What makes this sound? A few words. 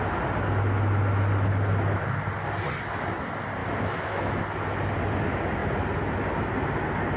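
truck engine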